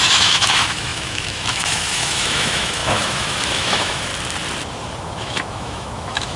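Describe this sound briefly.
Pancakes sizzling in hot fat in a cast-iron skillet over a small wood-burning stove.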